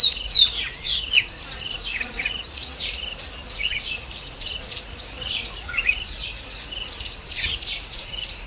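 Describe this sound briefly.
Bush ambience: a steady high-pitched insect buzz with many small birds chirping.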